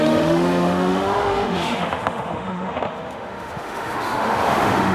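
Sports car engines on a public road. One car's engine note climbs as it accelerates away. Near the end an Aston Martin convertible comes up and drives past, its engine and tyre noise growing louder.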